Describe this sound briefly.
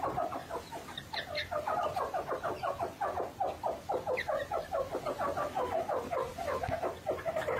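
Grey francolin chicks peeping.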